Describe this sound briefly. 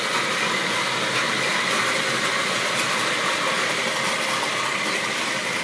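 Model railway locomotive running on the layout with a train of goods wagons: the steady whine of its small electric motor over the running noise of wheels on track.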